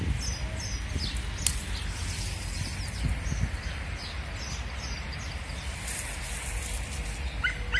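Outdoor rural ambience: a steady low wind rumble on the microphone, small birds chirping, and a few short calls from a fowl about seven seconds in.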